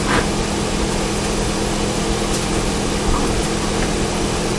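A steady hum and hiss from a running machine, with a few faint clicks of a spatula against a cast-iron pan.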